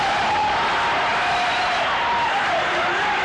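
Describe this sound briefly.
Large audience applauding and cheering, loud and steady.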